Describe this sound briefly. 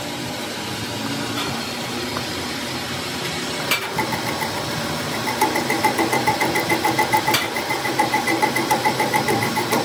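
Metal lathe running with a boring tool cutting inside the welded bore of a drive-shaft yoke.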